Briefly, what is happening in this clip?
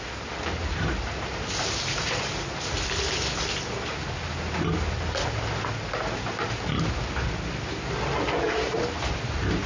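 Piglets grunting and shuffling in their pen.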